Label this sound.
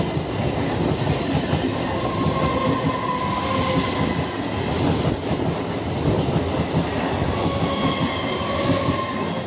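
train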